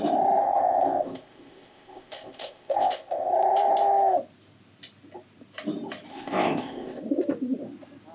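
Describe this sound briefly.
A carrion crow's recorded calls played back from a tablet.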